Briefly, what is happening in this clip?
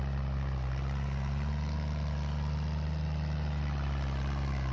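New Holland TD80 tractor's diesel engine running steadily.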